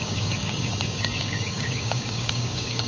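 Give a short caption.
Evening field ambience: a steady chorus of insects.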